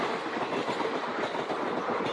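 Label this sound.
train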